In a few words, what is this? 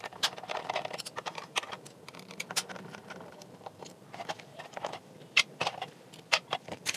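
plastic parts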